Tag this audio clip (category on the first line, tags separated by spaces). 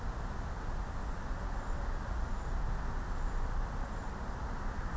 Soundscapes > Nature
nature natural-soundscape field-recording soundscape raspberry-pi meadow alice-holt-forest phenological-recording